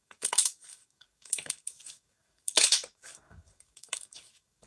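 Slime being handled and squished by hand, giving about six short, sharp crackles and pops spread unevenly through the few seconds.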